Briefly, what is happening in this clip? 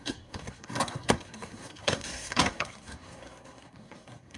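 Long fingernails tapping and scratching on a cardboard advent calendar as its paper doors are pressed in and torn open: a dense run of crisp clicks, taps and crinkles.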